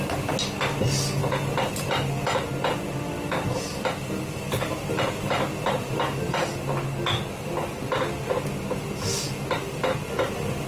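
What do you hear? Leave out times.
Black pepper being crushed.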